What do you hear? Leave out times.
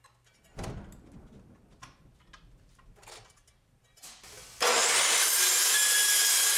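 Clicks and a thump of a clamp being set on the saw's fixture plate.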